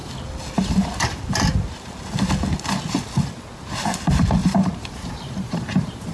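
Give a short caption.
Irregular scrapes, rustles and light knocks of yard cleanup with a long-handled rake and a bag-lined plastic trash can.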